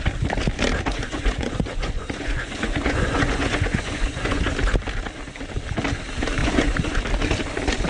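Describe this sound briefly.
Trek Fuel EX 7 full-suspension mountain bike descending a rocky, technical trail: a constant rumble from the tyres over rock, broken by many sharp knocks and clattering rattles from the bike as it hits rocks and drops.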